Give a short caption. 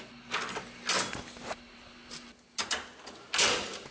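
Metal clicks and clacks of a hotel room door's swing-bar guard and latch being worked.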